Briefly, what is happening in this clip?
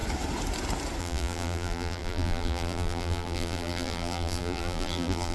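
A large flock of domestic pigeons cooing in a steady, continuous murmur.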